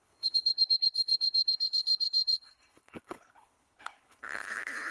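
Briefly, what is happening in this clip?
Attention-getting calls from a retriever trainer's helper as a mark is thrown for a young dog.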